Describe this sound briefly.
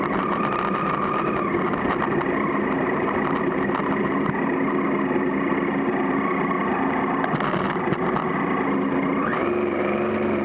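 Motorcycle engine running steadily as it rides along, its pitch shifting a little.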